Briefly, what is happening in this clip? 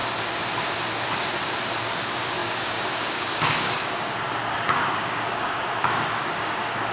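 Volleyball being struck during a rally.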